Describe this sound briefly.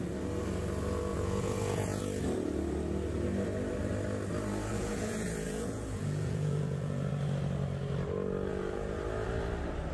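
Small 100cc single-cylinder Honda motorcycles (an Ape100 and an SL100) running on a winding road, engine pitch rising and falling as they rev through the bends.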